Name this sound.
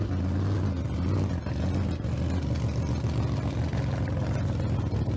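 engine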